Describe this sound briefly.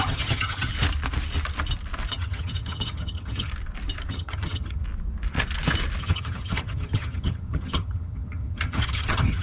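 Trials bike riding on rock: irregular clicking of the freewheel ratchet, chain and frame rattling, and sharp knocks and scrapes of the tyres and bike on stone.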